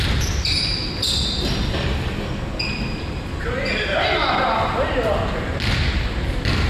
Some folks playing basketball at the Kiel University sports hall, squeaking shoes, bouncing balls, a few cheers, talking of some viewers with children, constant noise from the ventilation system.
Binaural recording, Zoom F4 recorder, Soundman OKM II Klassik microphone
Kiel, Germany, 26 May